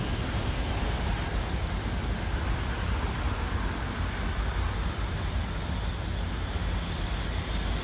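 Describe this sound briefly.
Steady low rumbling background noise, even throughout, with no distinct animal calls.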